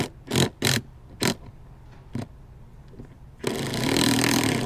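Hand tool working a rusty metal antenna mount: several short grating scrapes of metal on metal, then about a second of continuous rasping near the end.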